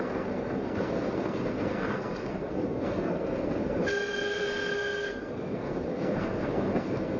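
Streetcar rolling along its rails with a steady running rumble. About three and a half seconds in, its horn sounds one steady blast of a little over a second.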